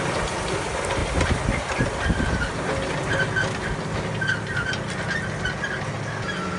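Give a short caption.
Claas Axion tractor engine running steadily under load while pulling a Horsch Terrano 4 FX tine cultivator through the soil.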